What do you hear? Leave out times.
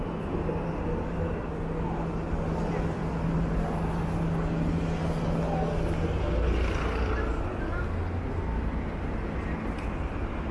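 City road traffic.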